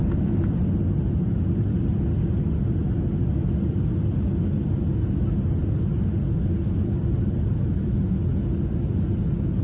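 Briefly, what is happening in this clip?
Steady, loud cabin noise of a jet airliner rolling on the ground after landing, heard from a window seat over the wing: a deep, even rumble of engines and wheels.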